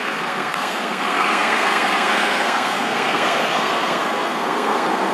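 A steady rushing background noise, like passing traffic or wind, that grows louder about a second in. There is a single sharp click just before it swells.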